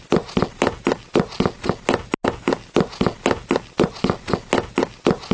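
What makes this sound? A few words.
sound effect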